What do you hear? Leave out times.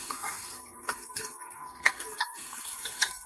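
Steel spoon stirring sliced onions and whole garlic cloves frying in oil in a steel pressure cooker, with a light sizzle and several sharp clinks and scrapes of the spoon against the pot.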